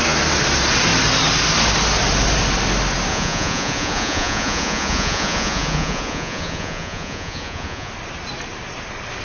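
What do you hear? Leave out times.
Street traffic.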